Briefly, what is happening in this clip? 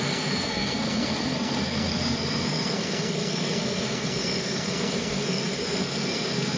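Turbomeca gas-turbine engine running on a ground-run stand: a steady loud rush with a high turbine whine that drifts slowly up in pitch, sinks, and rises again.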